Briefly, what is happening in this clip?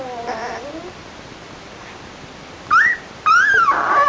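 Twelve-day-old Rhodesian Ridgeback puppy whimpering: a quick run of short, high squeaks that rise and fall, trailing off into a longer falling whine.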